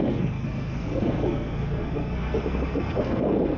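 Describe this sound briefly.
Harley-Davidson Sportster Forty-Eight's 1200 cc Evolution V-twin running steadily at highway speed, with wind buffeting the microphone in uneven gusts.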